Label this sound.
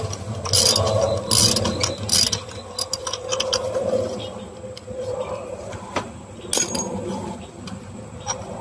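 ratchet wrench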